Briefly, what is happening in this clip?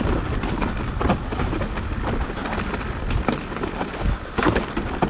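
Mountain bike riding down a rough trail: wind rushing over the microphone and the bike rattling and clattering over the ground, with many sharp knocks from bumps.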